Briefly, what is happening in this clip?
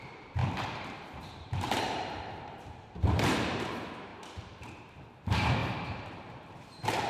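Squash rally.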